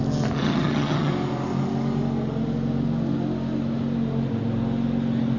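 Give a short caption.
Audi 2.5 TFSI turbocharged inline five-cylinder, fitted to a tuned VW Golf 7.5 R with a Garrett G35-1050 turbo, idling steadily.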